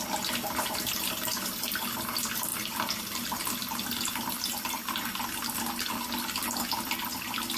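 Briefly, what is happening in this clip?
Kitchen faucet running a thin, steady stream that splashes onto a plate below.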